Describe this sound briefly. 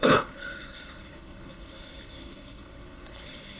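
Two lighter clicks and a drawn-in breath while a small glass pipe is lit.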